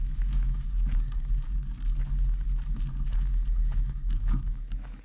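Heavy wind buffeting on the microphone of a camera carried on horseback, a low fluttering rumble, with scattered knocks from hoofbeats on the trail. The rumble eases near the end.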